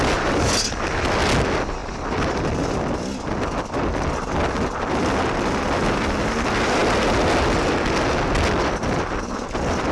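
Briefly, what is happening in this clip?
Dirt bike engine running hard while riding a rough track, the note rising and falling with the throttle, under heavy wind noise.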